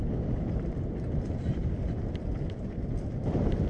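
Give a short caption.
Mountain bike rolling fast down a rough gravel track: wind rumbling on the camera's microphone and tyres crunching over stones, with scattered clicks and rattles from the bike.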